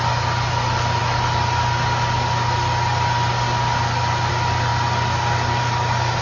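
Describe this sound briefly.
Electric hair dryer running steadily: an even whir with a low hum and a thin, constant whine.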